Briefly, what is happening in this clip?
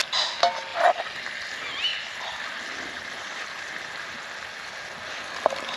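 Short ribs sizzling loudly as they sear in a cast-iron Dutch oven over a campfire, with light scraping and clicks from a wooden spatula turning the meat.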